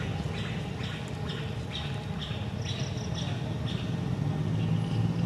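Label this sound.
animal calls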